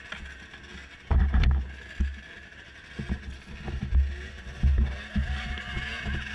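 Irregular heavy thumps and knocks from the camera mount being jostled as the rider moves, over snowmobile engines running. One engine hum steadies near the end.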